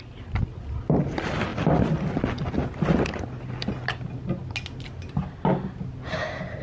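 Footsteps and the knocks of a handheld phone being carried while walking: a string of irregular thumps and clicks, about one every half second to a second.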